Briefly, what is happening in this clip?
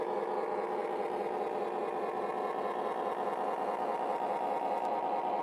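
G scale model railmotor running along 45 mm gauge track: a steady mechanical whir of its drive with wheel noise on the rails.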